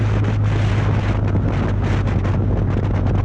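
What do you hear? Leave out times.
Kawasaki VN750 Vulcan's V-twin engine running steadily at cruising speed.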